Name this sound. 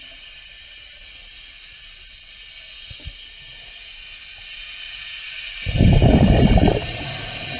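diver bubbles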